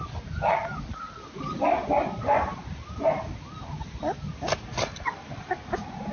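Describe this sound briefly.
Akita Inu puppies play-fighting in a pile, giving many short high yips and whines, some sliding in pitch.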